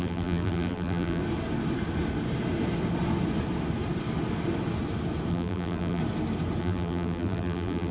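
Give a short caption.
Manifest freight train cars rolling past a grade crossing: a steady noise of steel wheels on rail that does not let up.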